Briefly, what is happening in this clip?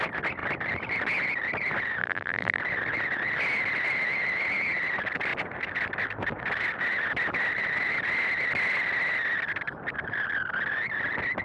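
A motor yacht's engines running under way, with a loud, high whine that sets in suddenly and wavers up and down in pitch as the boat manoeuvres, over a rushing noise.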